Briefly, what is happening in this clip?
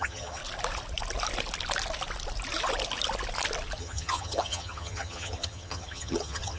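Lake water lapping and splashing over flat shoreline stones, trickling and bubbling as small waves wash across the rock and drain back, with many small sharp splashes.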